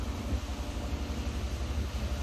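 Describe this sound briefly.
Motorboat engine running under way: a steady hum over a heavy low rumble and the rush of water from the wake.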